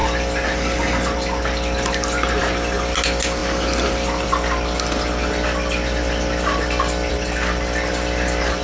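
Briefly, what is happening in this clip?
Steady hum with an even trickling, water-like hiss, broken by a few sharp clicks.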